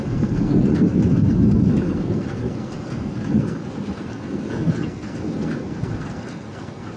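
Thunder rolling in a long low rumble that swells in the first second, peaks over the next second or two, then dies away over several seconds, over a steady hiss of rain.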